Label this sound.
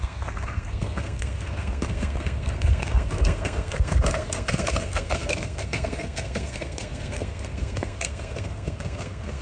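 horse hooves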